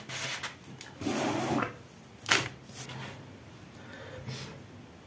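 Handling noises on a table: a short rustle, then a sharp knock about two and a half seconds in and a few lighter taps, as a metal baking tray is set out.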